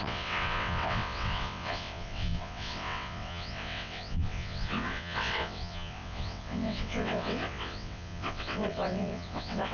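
Flour tipped into a metal pot of boiling water with a brief hiss, then several sharp knocks of metal utensils against the pot. Small birds chirp in the background.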